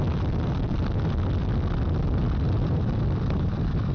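NASA Space Launch System rocket's two solid rocket boosters and four RS-25 core-stage engines firing seconds after liftoff, a loud, steady, deep rumble as the vehicle climbs.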